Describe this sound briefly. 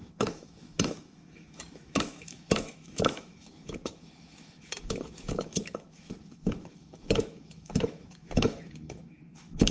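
Machete blade striking salak palm stems against a wooden chopping block.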